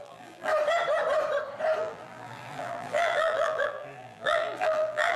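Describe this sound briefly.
Dogs barking and yelping in repeated bursts, on and off.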